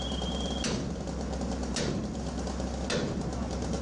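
A firefighter's hand tool striking metal three times, about a second apart, over a steady low engine drone.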